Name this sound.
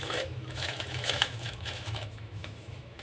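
paper rustling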